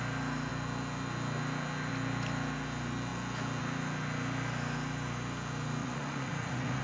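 Steady low machine hum from an SST 2200 Turbo vacuum furnace running its process cycle, with a slight waver. The chamber is held under vacuum while it heats toward its 275 °C soak.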